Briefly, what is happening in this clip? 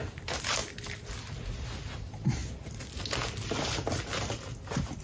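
Blu-ray SteelBook packaging being handled and unwrapped.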